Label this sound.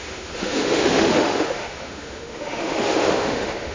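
ocean waves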